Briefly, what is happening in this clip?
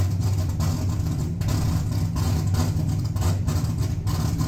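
Swapped LQ4 6.0-litre V8 with a Brian Tooley Racing cam, loud through its muffler.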